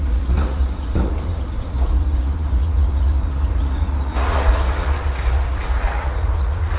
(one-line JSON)
{"title": "all the mornings of the ... - feb 10 2013 sun", "date": "2013-02-10 09:39:00", "latitude": "46.56", "longitude": "15.65", "altitude": "285", "timezone": "Europe/Ljubljana"}